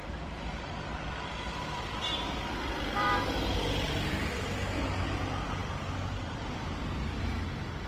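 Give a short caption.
Street traffic: motorcycles and cars running past close by.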